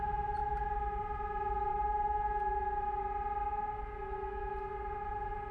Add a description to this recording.
while exploring an abandonded wasteland in between buildings and train tracks, suddenly many sirens started and created strange sonic pattern all over the place. (SD702, DPA4060)